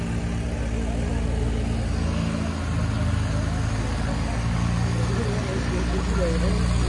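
Diesel tractor engine running steadily at a low, even speed, with faint voices in the background.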